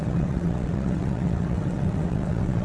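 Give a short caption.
Steady drone of a small aircraft's piston engine, heard from inside the cabin, with a constant low hum that holds its pitch.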